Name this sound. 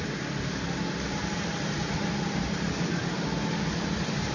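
go-kart engine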